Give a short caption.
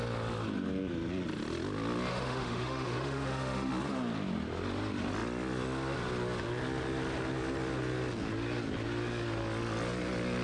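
Cannondale ATV's single-cylinder four-stroke engine being ridden hard, revving up and dropping back over and over as the throttle opens and closes through the gears.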